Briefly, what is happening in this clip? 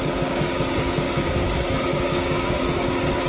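A machine running steadily: a steady hum over a rapid low pulsing.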